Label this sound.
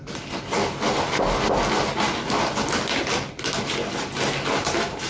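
plastic bag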